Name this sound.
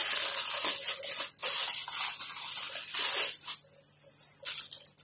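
plastic bag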